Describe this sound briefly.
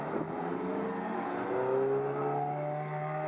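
Ferrari V8 sports cars accelerating away past the camera.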